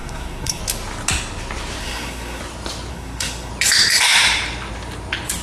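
Scattered metal clicks and clinks as a ground cable's terminal and hand tools are worked onto an alternator mounting stud, with a brief scrape about three and a half seconds in.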